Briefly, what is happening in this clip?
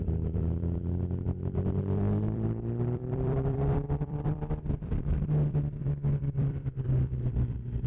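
Sport bike engine running loud through an Austin Racing aftermarket exhaust under way, with wind rushing over the microphone.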